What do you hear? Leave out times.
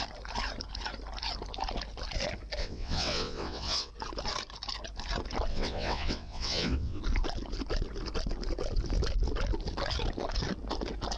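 Dog eating raw food off a plate right beside a clip-on microphone: a dense, irregular run of wet smacking, licking and crunching chews.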